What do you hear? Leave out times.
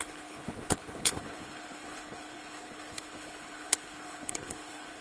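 Hand ratchet wrench turning a bolt inside a tractor transmission case.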